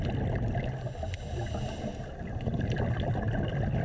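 Underwater bubbling and gurgling of scuba exhaust bubbles over a steady low rumble.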